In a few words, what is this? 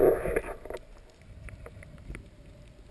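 water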